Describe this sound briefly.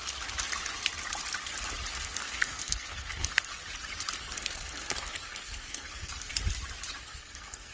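Water trickling and splashing steadily down a small homemade cement garden waterfall, with many little drop splashes.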